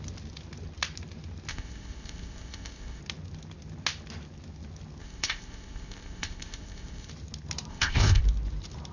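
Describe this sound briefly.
Scattered crackling and rustling over a low steady hum.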